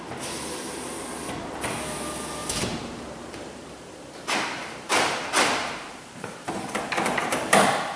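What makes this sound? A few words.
car door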